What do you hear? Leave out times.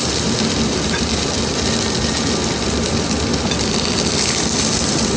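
Cheese-and-egg chaffle batter sizzling steadily on the hot, greased plates of a mini waffle maker, with a few light clicks of a metal spoon scooping batter from a glass bowl.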